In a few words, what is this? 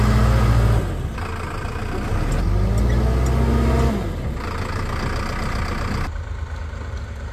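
engine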